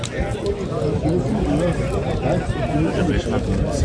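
Spectators chatting indistinctly beside the pitch at an outdoor amateur football match, with no clear words.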